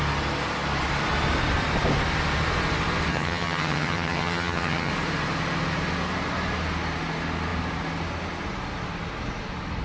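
Class 158 diesel multiple unit pulling away from a station platform: its underfloor diesel engines running with a steady low drone and wheel and rail noise as the coaches pass, fading gradually as the train draws away.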